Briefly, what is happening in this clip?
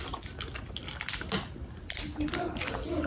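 Thin plastic candy wrappers crinkling and tearing as twisted candy sticks are unwrapped by hand, in irregular soft crackles.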